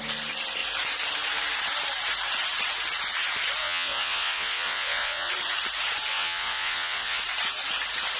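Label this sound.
audience applause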